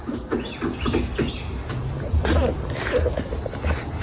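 Steady background drone of insects, with a low rumble and a few faint, indistinct voices.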